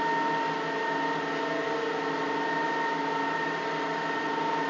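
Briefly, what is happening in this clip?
Micro-hydro unit of a small single-jet vertical-axis Pelton turbine with a directly coupled permanent-magnet synchronous generator, about 1.5 kW, running steadily under test.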